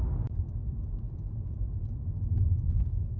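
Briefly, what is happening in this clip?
Low, steady rumble of road and engine noise inside a moving car's cabin, with a few faint clicks and rattles.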